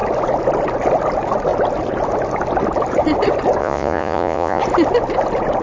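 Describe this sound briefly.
Hot tub jets churning the water, a steady bubbling with scattered small gurgles.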